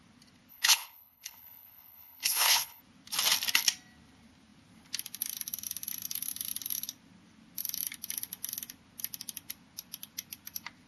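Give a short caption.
Mechanism of a 1953 Hasselblad 1000F camera body worked by hand.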